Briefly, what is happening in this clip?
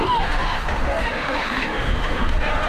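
Many voices calling and chattering at once, distant and overlapping, from girls' lacrosse players and people on the sideline, over a steady low rumble.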